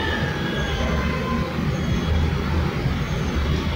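Chopped onions, mustard seeds, dal and curry leaves frying in oil in an aluminium kadai: a very faint, steady sizzle over a low hum, with no distinct scrapes from the spatula.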